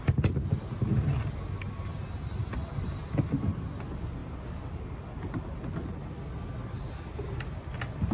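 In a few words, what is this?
parts assembly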